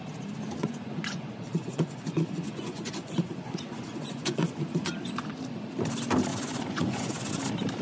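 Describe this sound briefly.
Brush scrubbing a wet, soapy knobbly mountain-bike tyre in short repeated strokes, with knocks and clicks as the wheel is turned by hand on the bench.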